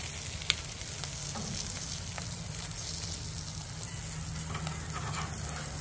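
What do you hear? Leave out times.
Salmon fillets sizzling on a grill over hot coals, a steady hiss throughout.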